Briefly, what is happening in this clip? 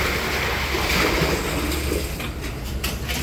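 Muddy floodwater sloshing and splashing as it is scooped out with a plastic bucket, with a few light knocks.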